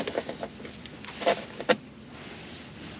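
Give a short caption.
Handling noises from the plastic trim on the back of a center console being worked loose by hand.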